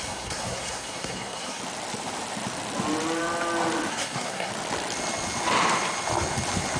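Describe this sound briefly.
Dull hoofbeats of a horse trotting on the sand footing of an indoor arena.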